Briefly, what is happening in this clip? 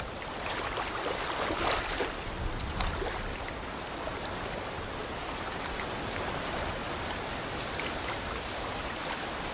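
Small wind-driven waves on a river lapping and splashing at the water's edge. Gusts of wind rumble on the microphone now and then.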